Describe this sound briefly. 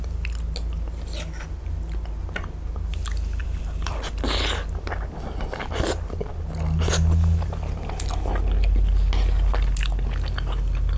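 A person eating chicken mansaf, chewing and biting close to the microphone, with irregular sharp mouth clicks.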